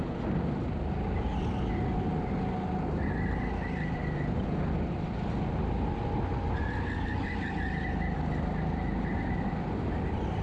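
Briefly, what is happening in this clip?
Kart's Honda GX200 single-cylinder four-stroke engine running hard on track, its pitch rising and falling with the throttle through corners.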